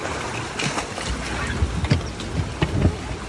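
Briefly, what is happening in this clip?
Wind on the microphone over sea surge, with a low rumble.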